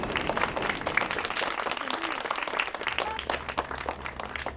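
Audience applauding, the clapping thinning out and fading toward the end.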